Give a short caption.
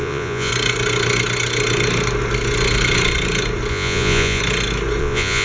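Homemade wood lathe, driven by a washing-machine motor, running with a steady hum as a chisel cuts the spinning wooden workpiece.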